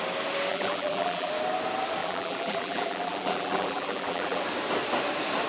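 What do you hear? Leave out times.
Keihan 9000-series electric train, set 9001, pulling out along a station platform: the VVVF inverter whine of its traction motors climbs in pitch as it gathers speed, over steady running noise and wheels clicking over the rail joints.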